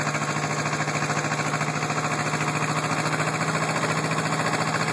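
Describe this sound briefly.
Small tractor's engine running steadily as the tractor drives along, heard close up from the driver's seat, with a fast even chug.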